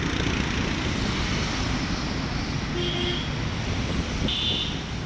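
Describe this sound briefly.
Street traffic and road noise heard while moving along a road, with wind rumbling on the microphone.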